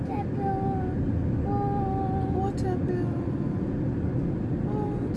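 Steady low rumble of a car driving on an unpaved dirt road, heard from inside the cabin. Over it a soft voice hums a few drawn-out, wavering notes.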